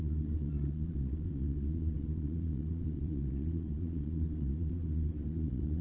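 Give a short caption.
Steady low roar inside the cabin of a Frontier Airbus A320neo in climb, from its CFM LEAP-1A engines and the airflow past the fuselage.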